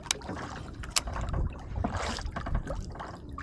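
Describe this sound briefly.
Sea water lapping and sloshing against the hull of a small outrigger boat, with scattered light clicks.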